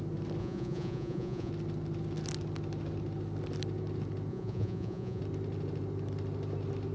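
Bus engine and drivetrain running with a steady low hum and rumble, heard from inside the passenger saloon while the bus drives along. A couple of brief clicks or rattles stand out about two and three and a half seconds in.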